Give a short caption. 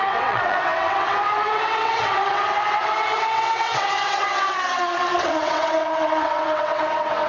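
Single-seater race car engine at high revs, its note climbing slowly as it approaches.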